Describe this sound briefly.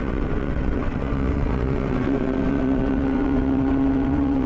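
Motorcycle engine under way, pulling through the gears: its pitch climbs with each gear and drops back at each shift, several times over.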